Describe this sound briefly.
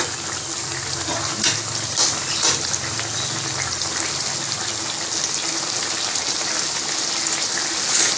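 Eggplant bubbling in a milky sauce in a wide metal pan, with a steady sizzling hiss.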